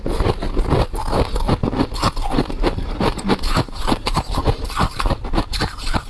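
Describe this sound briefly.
Freezer frost being bitten and chewed, picked up close: a dense, continuous run of crisp crunches and crackles.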